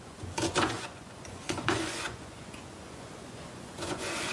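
Kitchen knife slicing through an onion onto a wooden chopping board: three cuts, the later two longer drawn strokes.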